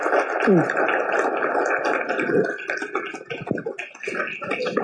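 Audience applauding, many hands clapping at the end of a lecture, stopping abruptly near the end.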